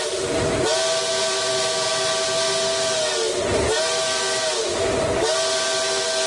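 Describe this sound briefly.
Southern 4501's steam whistle blown long and loud from inside the cab.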